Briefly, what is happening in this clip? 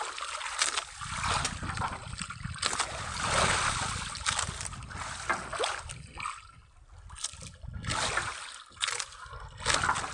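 Sea water sloshing and lapping against a small outrigger boat's hull, with wind rumble on the microphone and scattered light clicks and knocks from fishing line and hooks being handled.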